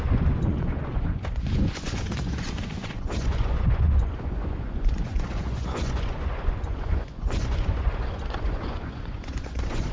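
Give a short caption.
Battle soundscape.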